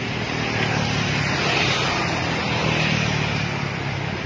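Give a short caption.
Steady rush of wind and road noise on the microphone of a camera carried on a moving bicycle, with motor traffic underneath.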